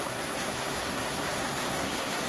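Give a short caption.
Heavy rain falling steadily, a dense even hiss.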